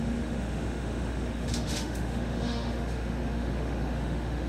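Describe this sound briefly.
A steady low rumble inside a Shinkansen car running at speed.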